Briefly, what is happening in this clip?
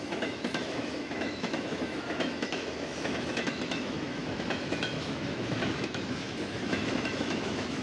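BNSF freight train's cars rolling past at speed: a steady rumble with the wheels clacking over the rail joints.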